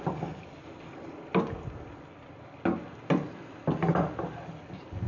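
A spatula knocking and scraping against a stainless steel pot as chicken and vegetables are stirred: irregular clacks, about seven in all, the loudest a little after three and a half seconds in.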